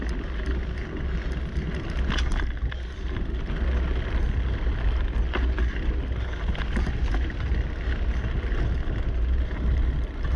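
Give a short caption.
Mountain bike riding along a dirt singletrack: steady tyre and trail noise under a heavy wind rumble on the camera's microphone, with occasional knocks and rattles from the bike over bumps.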